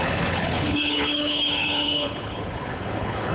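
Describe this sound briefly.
Lamborghini Aventador SV's V12 engine running as the car pulls away through city traffic.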